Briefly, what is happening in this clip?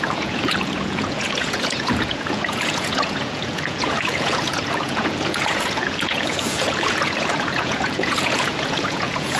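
Small splashes and drips of water around a kayak, many irregular drops over a steady low wash of water.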